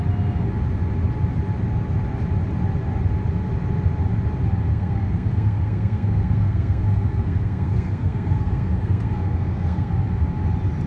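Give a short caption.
Steady in-flight cabin noise of a Boeing 787-8, heard from a seat by the wing: a loud low rumble of airflow and engines.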